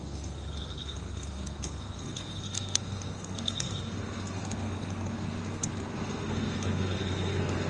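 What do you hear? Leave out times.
A ring of fire burning on the ground, crackling with scattered sharp pops.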